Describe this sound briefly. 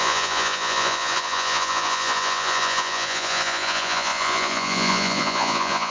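Electric drill spinning a paddle mixer through thick paint in a metal bucket.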